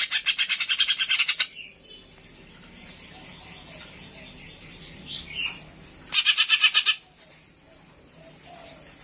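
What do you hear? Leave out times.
Greater green leafbird (cucak ijo) singing.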